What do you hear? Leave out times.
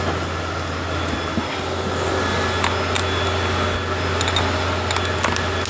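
Steady low shop hum, with a few light metallic clicks as a socket on an extension is fitted onto a cordless Milwaukee driver.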